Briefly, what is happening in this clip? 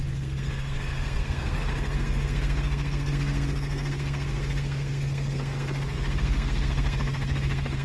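Robinson R44 helicopter's piston engine and rotor running, heard from inside the cabin as a loud, steady drone.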